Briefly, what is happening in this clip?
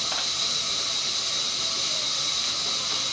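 Large vertical band saw cutting a mango wood plank: a steady, loud high-pitched whine over the hiss of the blade through the wood.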